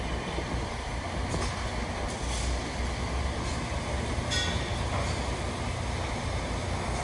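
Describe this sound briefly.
Heavy diesel excavator and truck engines running steadily at a demolition site, with occasional clanks and knocks of metal and debris.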